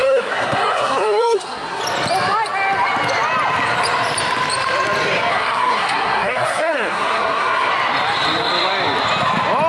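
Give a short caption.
Basketball dribbling on a hardwood gym floor during live play, under constant overlapping shouts and chatter from players, coaches and spectators in a large echoing gym.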